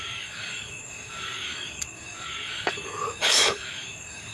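A single short, sharp puff of breath about three and a half seconds in, just after a light click. Faint insect chirring goes on in the background.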